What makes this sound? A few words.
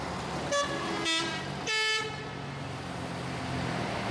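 bus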